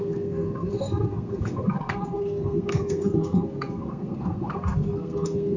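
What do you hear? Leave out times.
Airliner cabin noise as the aircraft rolls on the ground.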